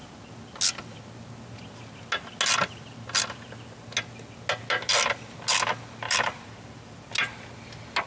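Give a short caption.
Hand ratchet clicking in about a dozen short bursts at irregular intervals as the throttle body bolts are snugged down lightly.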